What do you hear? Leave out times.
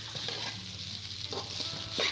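Fried rice sizzling in a metal pan while a slotted metal spatula stirs and tosses it, scraping against the pan several times at irregular intervals. The rice is being stir-fried so it gets lightly fried.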